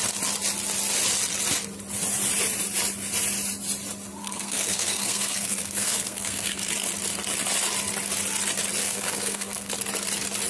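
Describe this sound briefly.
Clear plastic packaging being handled and pulled open by hand, a continuous crinkling and rustling with irregular sharp crackles. A steady low hum runs underneath.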